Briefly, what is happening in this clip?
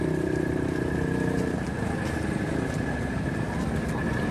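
A vehicle engine running steadily at idle.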